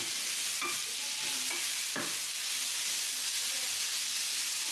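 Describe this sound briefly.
Sliced onions sizzling in oil in a stainless steel pan as they are stirred with a wooden spoon.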